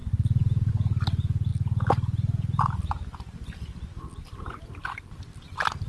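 A low, rapidly pulsing rumble that fades out about two and a half seconds in, with scattered splashes and sloshing as hands grope and stir through shallow muddy water.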